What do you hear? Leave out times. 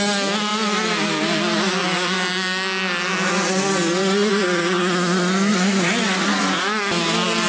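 Several motocross bikes racing, their engines revving up and down so that the pitch constantly rises and falls, with more than one engine heard at once.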